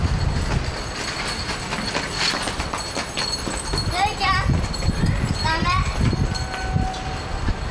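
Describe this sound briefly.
Street ambience: the voices of passers-by over a constant low rumble of traffic and wind.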